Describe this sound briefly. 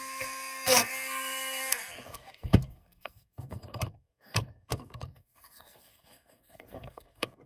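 A Dremel rotary tool with a small ball-shaped globe bit running with a steady high whine, with three brief louder bursts as the bit is touched into a countersink in a wooden fingerboard deck to round it off.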